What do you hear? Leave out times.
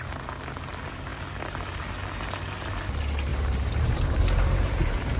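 Steady rain falling on a wet gravel lot.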